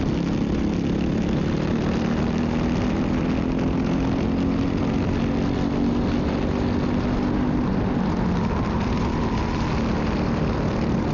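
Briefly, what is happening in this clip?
Briggs & Stratton LO206 single-cylinder four-stroke kart engine running hard at race pace, heard from on board the kart. It is a continuous, loud engine note whose pitch shifts only slightly through the corners.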